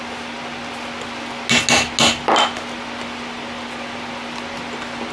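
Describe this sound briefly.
A mallet striking a round hole punch through leather.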